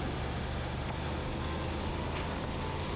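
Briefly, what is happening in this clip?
Motorcycle engine running steadily at cruising speed, heard from a camera on the moving bike, with a constant rush of wind and road noise over it.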